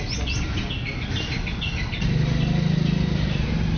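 Birds chirping repeatedly over a low rumble. About two seconds in, a truck engine comes in with a steady low hum as the truck rolls slowly forward.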